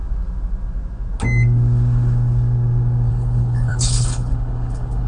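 Microwave oven switching on with a click and a short beep, then running with its steady low hum. Near four seconds in, the CD inside arcs with a brief loud crackle of sparks, followed by a few fainter snaps.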